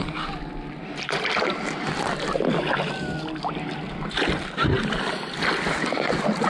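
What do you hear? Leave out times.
Kayak paddle blades dipping and pulling through calm water from an inflatable kayak.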